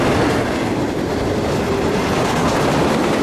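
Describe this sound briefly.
CSX intermodal freight train's flatcars, loaded with truck trailers, rolling past at speed.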